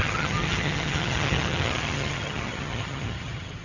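Wind buffeting a phone's microphone over the rush of ocean surf breaking on a beach, easing slightly toward the end.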